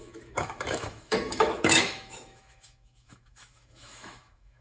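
New brake pads clinking and clattering as they are handled and set down, their steel backing plates knocking together with a short metallic ring. The clatter is busiest in the first two seconds, then gives way to fainter handling.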